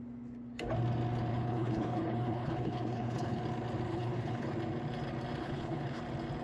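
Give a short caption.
Drill press running.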